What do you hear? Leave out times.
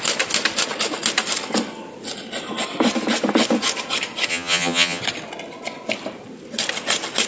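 Knife scraping the scales off a whole cavalli on a wooden chopping board.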